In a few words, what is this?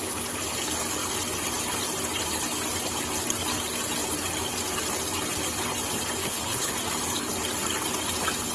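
washing machine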